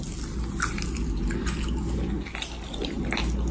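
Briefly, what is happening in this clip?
Close-up chewing of food: soft, irregular wet smacks and small clicks of a mouth eating, faint, over a low steady hum.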